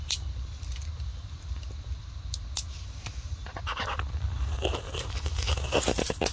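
Dry fallen leaves and twigs crackling and rustling, with a few sharp single clicks and a quick run of crackles near the end.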